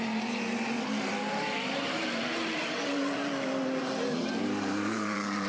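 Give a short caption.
Stock cars racing on a dirt track: several car engines running hard at high revs, their pitch drifting up and down as they slide through a bend, over a steady haze of tyre and dirt noise.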